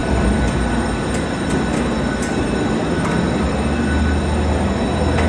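A steady loud rushing noise with a low hum, over which a few faint, sharp metal clicks come from a screwdriver turning a screw in a steel equipment rack, mostly in the first half and once more near the end.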